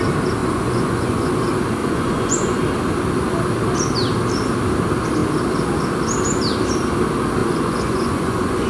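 Steady outdoor background noise with birds calling: several short, high whistled calls that sweep downward, over faint repeated high chirps.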